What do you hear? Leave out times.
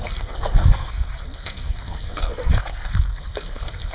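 Kayak being paddled: water splashing and dripping from the paddle, with irregular low thumps on the hull and a low wind rumble on the microphone.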